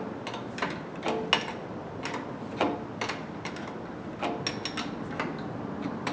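A 13 mm wrench clicking on the pivot nut of a lathe's motor mount as the nut is tightened: irregular sharp metallic clicks, about two a second.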